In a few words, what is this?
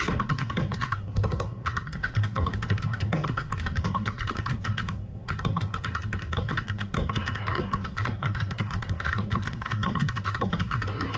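computer keyboard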